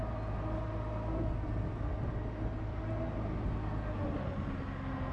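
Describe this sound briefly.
Diesel engine of a Manitou MT telehandler running steadily as the machine drives slowly.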